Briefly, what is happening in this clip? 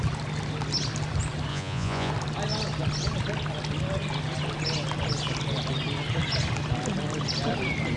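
Birds calling and singing all through, with repeated short chirps and swooping calls, over water trickling along a small stone-lined channel. A steady low hum runs underneath.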